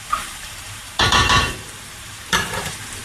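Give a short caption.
Chicken, mushrooms and sun-dried tomatoes sizzling faintly in a stainless steel frying pan.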